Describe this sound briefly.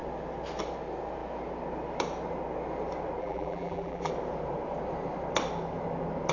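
Stylus tapping on a tablet surface: about six sharp, irregularly spaced clicks over a faint steady hum and hiss.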